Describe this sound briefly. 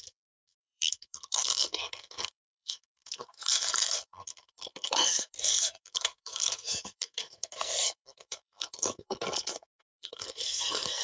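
Crunching and chewing of panipuri: the crisp hollow puri shells cracking and being chewed in irregular bursts, with small clicks in between.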